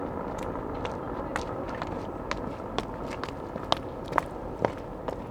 Berlin: Vermessungspunkt Maybachufer / Bürknerstraße - Klangvermessung Kreuzkölln ::: 03.11.2010 ::: 00:03